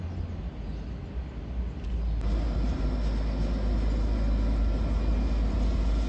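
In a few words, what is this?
train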